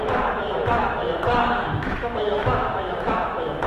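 Choir voices singing, with a few sharp knocks, one of them near the end.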